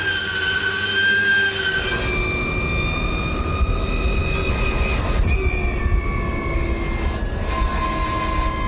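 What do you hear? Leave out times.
Electric race car's motors whining at speed over tyre noise.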